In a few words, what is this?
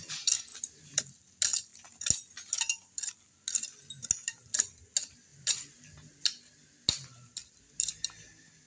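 machete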